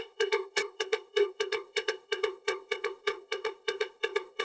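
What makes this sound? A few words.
cowbell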